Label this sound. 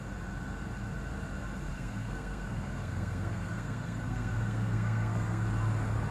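background rumble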